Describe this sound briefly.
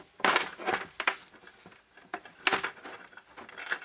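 Plastic clicking, knocking and scraping as 4-inch PVC 90-degree elbows are pushed and twisted tight into holes in a plastic 5-gallon bucket, with the bucket turned over on the workbench. The clicks come in irregular clusters with short pauses between.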